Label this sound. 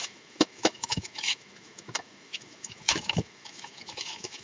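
knife cutting paper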